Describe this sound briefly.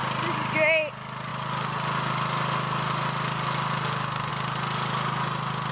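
Hydrostatic-drive lawn tractor engine running steadily under load as the tractor drives through snow.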